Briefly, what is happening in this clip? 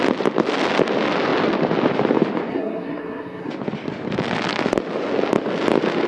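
Fireworks display: aerial shells bursting in a dense, irregular run of bangs over continuous crackling from glittering stars.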